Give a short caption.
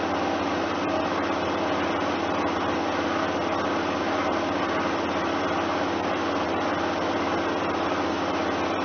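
Vibratory finishing bowl machine running: a steady, even mechanical vibration noise that holds constant throughout.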